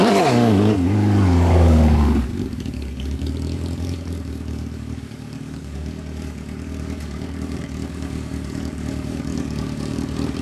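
Sport motorcycle engine revving as the bike rides in, then dropping to a steady idle about two seconds in.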